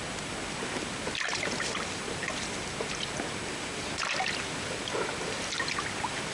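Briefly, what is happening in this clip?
Water splashing and dripping in short irregular bursts as fish are lifted by hand out of a wet keepnet.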